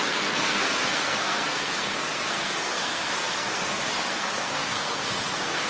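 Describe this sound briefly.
Town street ambience on wet roads.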